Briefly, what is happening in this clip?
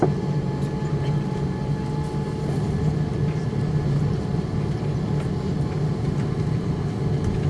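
Steady cabin noise of a Boeing 787-9 taxiing, heard from a window seat beside the wing: the low, even drone of its Rolls-Royce Trent 1000 engines at idle.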